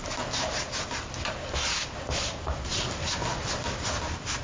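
Hands rolling yeast dough into long strands on a floured countertop: faint, irregular rubbing and swishing, with a few light clicks.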